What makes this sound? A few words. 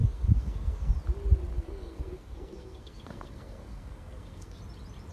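birds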